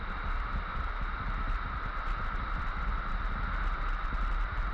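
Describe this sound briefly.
Several small waterfall cascades pouring down a rock face into a plunge pool, making a steady, loud rushing hiss, with a low rumble underneath.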